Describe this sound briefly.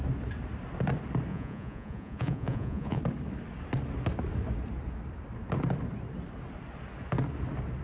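Aerial fireworks display: a steady run of sharp bangs from bursting shells, at times several in quick succession, over a continuous low rumble.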